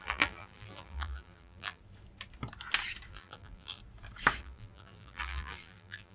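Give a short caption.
Scattered clicks, taps and short scrapes of hands handling a hard drive and its cables on a workbench, over a faint low steady hum.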